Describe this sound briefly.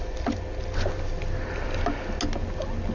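Light scattered clicks and ticks of a small screwdriver turning the screws of a rifle's front sight into a steel barrel.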